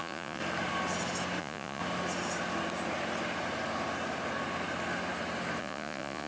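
Steady low drone of the fishing vessel Northwestern's diesel engine as the boat moves slowly through the lock, with no change in pitch or level.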